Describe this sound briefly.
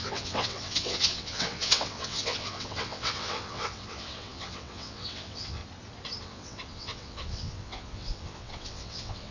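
Two dogs panting and scuffling as they wrestle and mount each other.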